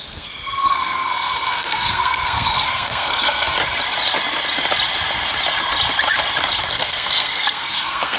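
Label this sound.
RC model motor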